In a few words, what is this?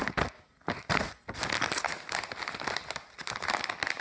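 snack bag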